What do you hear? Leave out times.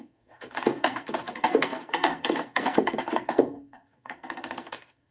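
Phillips screwdriver turning screws out of an air fryer's plastic top housing: a run of small, rapid clicks and scrapes.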